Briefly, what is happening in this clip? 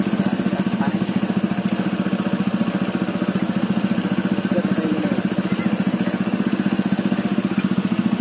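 Small gasoline engine of a portable water pump running steadily at a constant speed.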